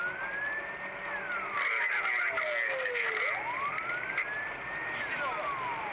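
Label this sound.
police siren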